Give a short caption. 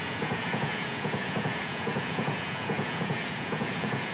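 Indian Railways express passenger train passing at speed.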